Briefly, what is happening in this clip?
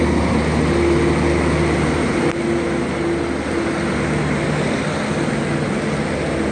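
A tractor's diesel engine running steadily close by.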